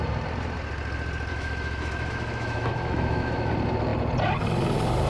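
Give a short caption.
Portable band sawmill running, its engine working as the band blade cuts a board from a yellow birch cant.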